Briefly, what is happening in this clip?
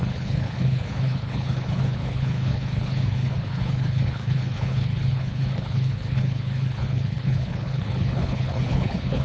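Tow boat's engine running steadily under way, a constant low drone, with wind buffeting the microphone and the rush of the churning wake.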